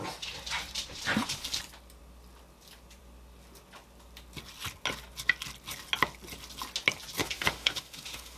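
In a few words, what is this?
stirring, paper rustling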